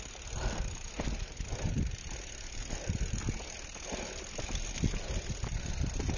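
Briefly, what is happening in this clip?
Mountain bikes being pushed uphill on foot over loose gravel: irregular footstep scuffs and the bikes rattling over stones.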